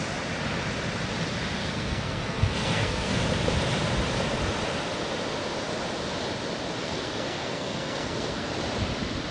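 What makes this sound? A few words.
ocean surf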